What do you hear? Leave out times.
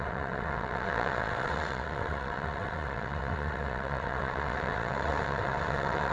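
Polaris Sportsman 570 ATV's single-cylinder engine running steadily while riding along a dirt trail. It holds a constant low drone with no big revs or pauses.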